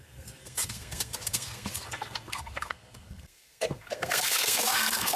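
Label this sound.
car tyre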